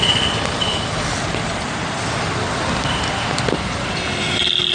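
Street traffic ambience: vehicles running, with a steady low rumble. A sharp click comes a little before four seconds in, and a loud high-pitched tone starts near the end.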